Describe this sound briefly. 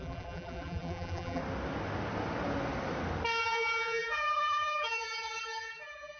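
Fire engine sirens.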